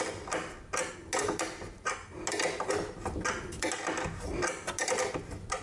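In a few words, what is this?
wrench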